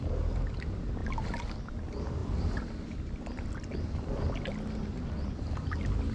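Water sloshing and splashing around an angler's waders while wading through shallow reservoir water, with scattered small splashes over a low rumble.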